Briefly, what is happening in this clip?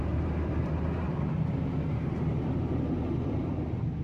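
Touchless automatic car wash (LaserWash 360) spraying water onto a van, heard from inside the cabin, over a steady low hum of the wash machinery.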